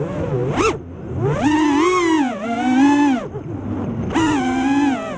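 FPV quadcopter's brushless motors whining, the pitch swooping up and down as the throttle is punched and eased. The pitch drops away sharply about half a second in, then climbs again in several swells.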